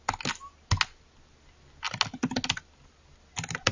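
Computer keyboard being typed on: faint, irregular key clicks, some single and some in quick runs, as a short command is entered and Enter is pressed.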